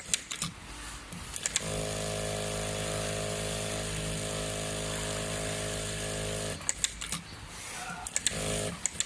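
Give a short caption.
Richpeace 9910 industrial lockstitch sewing machine stitching in runs with a steady hum: several short bursts.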